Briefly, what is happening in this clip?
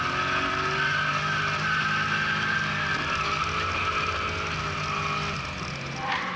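BMW M60B40 4.0-litre V8 in an E30 Touring, through a homemade stainless-steel exhaust, revving up and down over and over while the car drifts, with tyres squealing and skidding, heard from inside the stripped cabin.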